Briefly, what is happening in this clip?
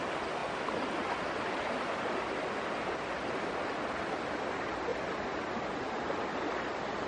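Kickapoo River floodwater rushing steadily across and over the edge of a submerged highway, the river at flood stage overtopping the road.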